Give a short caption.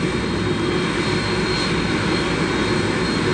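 General Electric CF6-80C2 turbofan engines of an Airbus A300-600ST Beluga running at low ground power, a steady jet whine over a low rumble.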